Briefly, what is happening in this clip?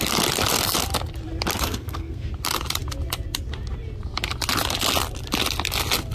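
Plastic chip bag crinkling as it is handled and pulled from a wire rack.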